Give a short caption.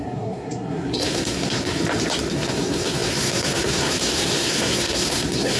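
Tomatoes, garlic sprouts and egg frying in hot oil in a wok.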